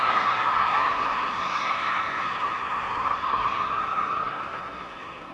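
Audience applauding and cheering for a skater just introduced, dying away toward the end.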